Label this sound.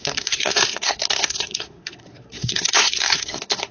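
foil wrapper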